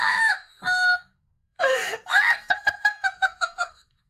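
A woman's high-pitched, squealing laughter: two short shrieks, then a quick run of rapid high cackles in the second half.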